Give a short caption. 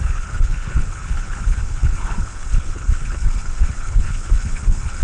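Wind buffeting and ride rumble picked up by a GoPro on a mountain bike rolling over a paved path: an irregular low thumping with no steady rhythm.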